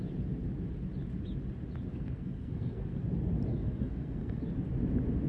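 Distant thunder rumbling low and continuously as a storm approaches, growing a little louder about three and a half seconds in.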